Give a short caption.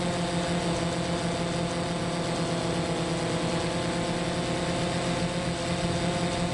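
Quadcopter's electric motors and propellers running in flight, heard from its onboard camera: a steady whine of several tones over a hiss, the pitch wavering slightly.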